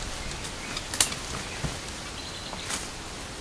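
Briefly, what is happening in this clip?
Bamboo-forest ambience with faint, short bird chirps and a few sharp clicks.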